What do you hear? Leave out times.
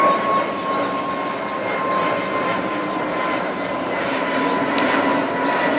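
Jet airliner climbing out overhead: a steady engine drone with a whine that slowly drops in pitch.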